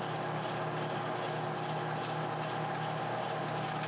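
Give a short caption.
Microwave oven running with a calculator inside: a steady electrical hum with a faint, regular ticking, and now and then a single sharp click.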